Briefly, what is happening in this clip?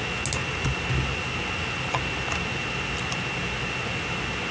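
Computer mouse buttons and keyboard keys clicking now and then, many of the clicks coming in quick pairs, over a faint steady high-pitched whine.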